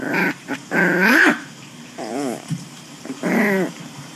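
West Highland white terrier puppy play-growling in four short bursts, the second rising into a loud, high yap.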